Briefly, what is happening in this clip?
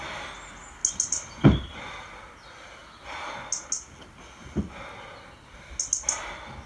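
A 24 kg kettlebell being worked through one-arm long-cycle reps on a wooden platform.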